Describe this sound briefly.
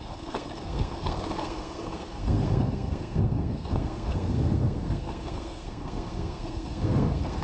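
Mountain bike riding fast down a dirt forest trail: continuous rumble of tyres on the ground, with the bike rattling and knocking over bumps and swelling and easing as the terrain changes.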